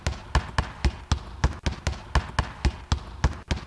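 Lato-lato clackers knocking together in a steady rhythm, about four sharp knocks a second.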